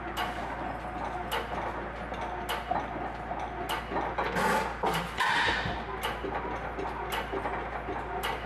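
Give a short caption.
International Harvester 10 hp Famous single-cylinder stationary engine turning over.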